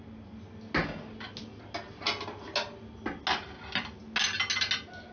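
Clinks and knocks of a microwave's turntable parts, the roller ring and glass plate, being handled and lifted out: about a dozen sharp hits, with a quick run of them near the end.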